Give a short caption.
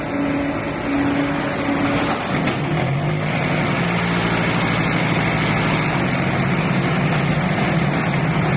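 QT10-15D automatic concrete hollow block making machine running with dense, loud mechanical noise.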